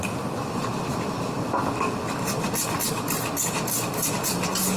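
Hand-held trigger spray bottle squirting ammonia onto a copper sheet to bring up a blue patina: about a dozen quick hissing sprays, roughly three a second, starting about two seconds in after a few faint handling clicks.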